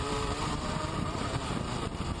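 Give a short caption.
Piaggio Ape three-wheeler's small engine running hard on a dirt track, heard from a camera on the cab roof. Its pitch keeps rising and falling as the throttle is worked, over a constant rough rumble from wind and the bumpy ground.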